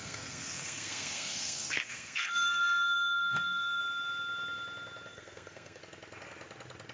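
Rush of wind and road noise through the open side of a moving electric auto-rickshaw. About two and a half seconds in, a bell rings once and dies away over the next couple of seconds.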